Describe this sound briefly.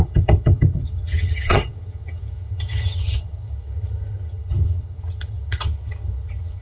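Clear acrylic stamp block knocking and tapping on card and the craft mat as bubble stamps are positioned and pressed.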